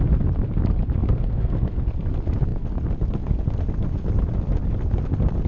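Hooves of several trotting harness horses beating on a dirt track, a fast, continuous clatter, heard from a moving sulky under heavy wind rumble on the microphone.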